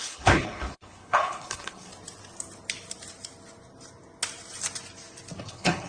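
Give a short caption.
Handling noises from drink cans and greenery being arranged on a tray over plastic sheeting: scattered light knocks and clicks of the aluminium cans, with crinkling of the plastic.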